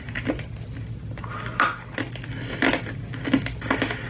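Chewing a mouthful of Warheads extreme sour hard candies: scattered crunches and clicks from the candy, the loudest a sharp crack about two seconds in.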